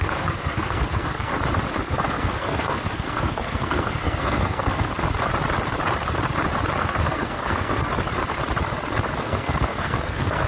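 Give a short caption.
Steady wind rush on the microphone and road noise from a Bajaj Pulsar 150 motorcycle cruising at about 60–75 km/h, with its single-cylinder engine running underneath.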